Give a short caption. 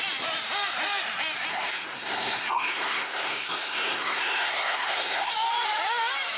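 Several 1/8-scale off-road RC buggies racing, their small nitro engines revving up and down over one another as they accelerate and brake around the track.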